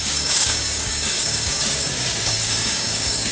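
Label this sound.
gas torch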